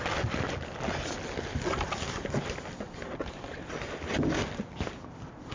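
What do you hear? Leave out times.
Packaging being handled: plastic bag and cardboard rustling and crinkling in scattered small clicks.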